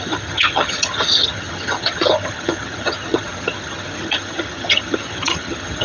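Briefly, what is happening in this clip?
Close-up eating sounds: irregular wet clicks and smacks from chewing and from fingers mixing rice with dal and mashed potato on a steel plate.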